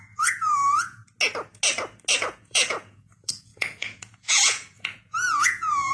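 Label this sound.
parakeet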